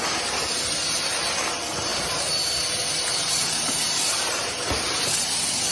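Stick vacuum cleaner running with a steady hiss and a faint motor whine, with one brief knock about four and a half seconds in.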